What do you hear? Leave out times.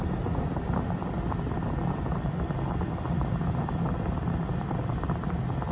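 A car driving along at steady speed, heard from inside the cabin: an even, low road rumble that does not change.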